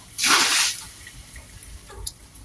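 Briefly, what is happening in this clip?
Water splashing and sloshing in a bucket in several separate bursts as cloths and rags are washed by hand with water from a garden hose.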